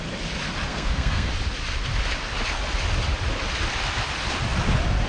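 Wind buffeting the microphone in uneven gusts over the hiss and wash of open-sea waves passing a sailing catamaran's hulls.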